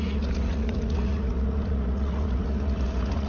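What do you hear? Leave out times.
Steady low engine drone with a constant hum.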